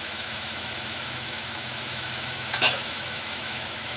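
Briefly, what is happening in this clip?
Jackfruit koftas deep-frying in hot mustard oil in a kadai: a steady sizzle with scattered sharp pops, and a spatula stirring them in the pan.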